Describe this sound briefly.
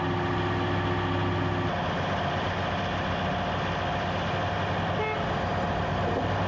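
Engines of heavy construction machinery running steadily in a continuous mechanical drone.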